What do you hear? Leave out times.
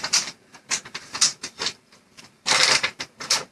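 Typing on a computer keyboard: irregular key clicks, some in quick runs.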